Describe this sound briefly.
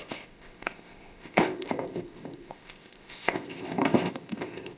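Firewood being handled and put on the campfire: irregular wooden knocks and clatters, a few at a time.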